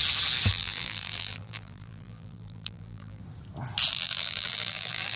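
Fishing reel's drag screaming as a hooked sturgeon pulls line off. It comes in two runs of about two seconds each, with a quieter pause of about two seconds between them.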